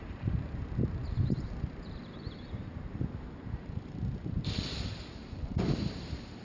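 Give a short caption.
Outdoor city background noise.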